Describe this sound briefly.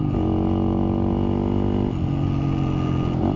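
1965 Yamaha YG5 Trail Master's 72cc two-stroke single-cylinder engine running under way.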